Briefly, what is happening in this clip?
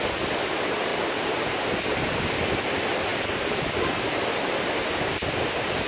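Steady, even wash of Gulf surf breaking along the beach, heard from high above, with some wind on the microphone.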